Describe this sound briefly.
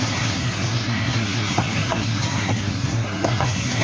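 Green beans and minced pork sizzling in a wok while being stirred with a spatula, with a few light spatula ticks. A steady low hum runs under the frying throughout.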